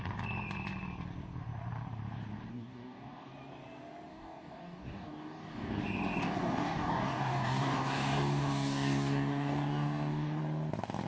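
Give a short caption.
Rally car engines driving hard through a stage, revving high and climbing in pitch through the gears, with sudden drops in pitch at the gear changes.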